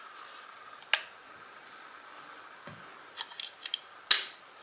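Sharp plastic clicks and light taps from handling a white plastic LED desk lamp and its USB charger cable: one click about a second in, then a quick run of small clicks and a sharper click near the end.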